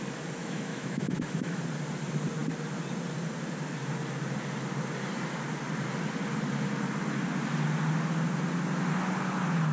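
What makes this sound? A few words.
motor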